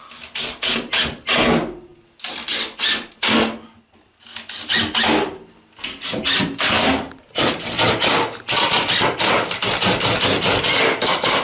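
Cordless drill driving screws to fix a shelf to its metal brackets, run in short spurts and then held for a longer run over the last few seconds.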